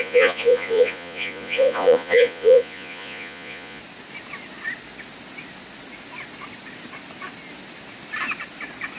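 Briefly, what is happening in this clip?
Domestic ducks quacking, starting with a fast run of repeated calls.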